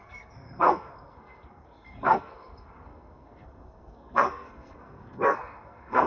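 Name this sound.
dog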